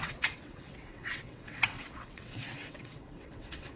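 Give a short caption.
Intermittent small clicks, taps and rustles of food being handled and prepared by hand, with about seven sharper taps standing out against a low background.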